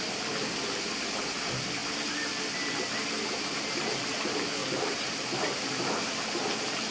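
A steady, even rushing hiss that does not change, weighted toward the high end, like running or gushing water.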